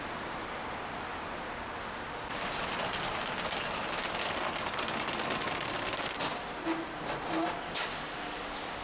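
City street ambience: steady traffic noise that grows a little louder about two and a half seconds in, with two short tones and a sharp click near the end.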